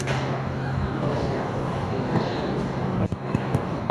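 Two quick sharp clicks just after the start as a car key fob is pressed, then a steady low hum of room tone.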